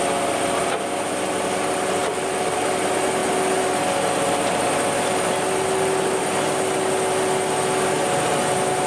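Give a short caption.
Komatsu GD505A motor grader's diesel engine running steadily as the grader drives along a gravel road. Its engine note holds several steady tones that shift slightly in pitch a few times.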